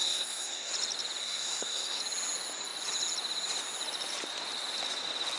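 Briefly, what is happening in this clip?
Several insects chirping in high, evenly pulsed trills that overlap, with short repeated chirps above a steady trill.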